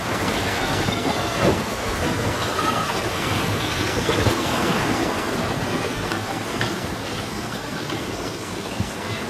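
Water rushing and churning in a log flume channel around a floating log boat, a steady noisy wash.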